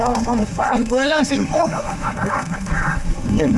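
A person's voice, talking or calling out, over a steady low rumble of wind and road noise from riding.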